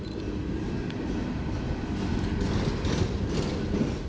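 Empty coal hopper cars of a freight train rolling past directly underneath, a steady rumble of wheels on the rails.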